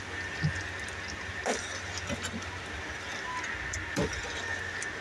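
Metal spoon stirring thick champorado in a stainless steel pan, with a few light clinks of the spoon against the pan, the clearest a little under two seconds in and another about four seconds in, over a faint steady hum.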